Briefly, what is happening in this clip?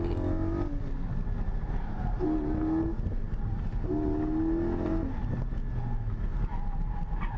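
Porsche 718 GT4's naturally aspirated flat-six engine at full effort through an autocross run, heard from inside the cabin: the revs climb, drop off, and climb again over and over as the car accelerates between cones and lifts or brakes for the turns.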